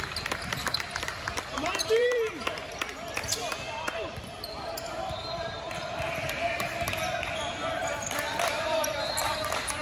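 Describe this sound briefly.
A basketball being dribbled on a hardwood court amid the steady murmur of voices, echoing in a large gym.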